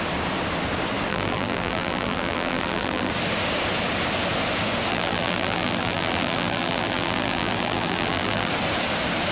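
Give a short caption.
Large waterfall pouring heavily over rocks.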